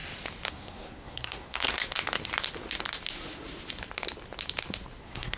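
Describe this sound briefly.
Sticky paper sheet being peeled off and pressed onto the skin of a neck, crackling and rustling in uneven bursts.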